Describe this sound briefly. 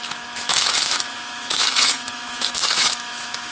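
A teaspoon scooping Epsom salt (magnesium sulfate) granules and tipping them into a cup of water, over and over.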